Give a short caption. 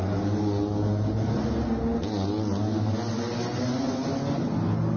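Vintage car engine running at low speed, its revs rising and falling a few times.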